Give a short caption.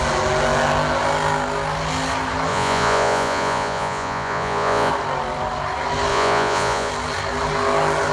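Monster truck's supercharged V8 running at high revs while the truck spins donuts in the dirt.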